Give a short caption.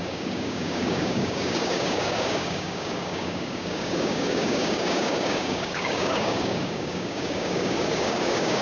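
Small waves breaking and washing up onto a sandy shore.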